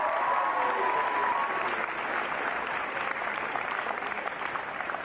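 Large crowd applauding steadily in a school gymnasium, with one voice holding a long cheer over the clapping for the first couple of seconds.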